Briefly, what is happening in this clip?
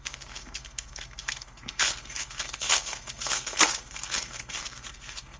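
Plastic packaging crinkling and tearing as a box of trading cards is opened and its pack unwrapped by hand: an irregular run of crackles with a few louder crinkles.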